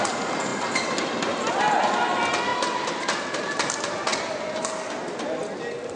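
Badminton rally: sharp racket strikes on the shuttlecock and short shoe squeaks on the court, over a steady crowd hubbub with voices calling out.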